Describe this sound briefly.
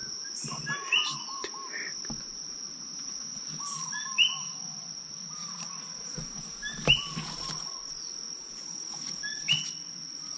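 Insects trilling steadily on one high note.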